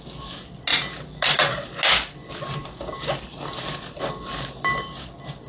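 Gloved hands tossing thick-julienned Korean squash strips with salt in a glass bowl: the strips rustle and click against each other and the glass. Three sharp clicks come in the first two seconds or so, then softer, irregular clicking.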